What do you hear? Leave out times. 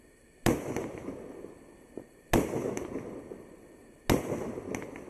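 A 28-shot consumer firework cake firing in sequence: a few small pops.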